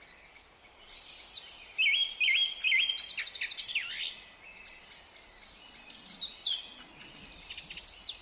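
Songbirds singing, several at once, with fast trills, repeated chirps and quick falling notes overlapping.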